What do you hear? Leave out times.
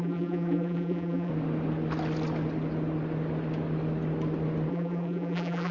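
Steady hum of a bass boat's electric trolling motor.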